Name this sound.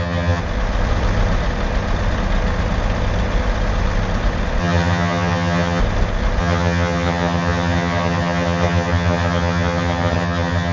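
vehicle engine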